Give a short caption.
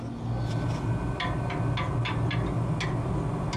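Wires and metal terminals being handled inside an air conditioner condenser's electrical compartment.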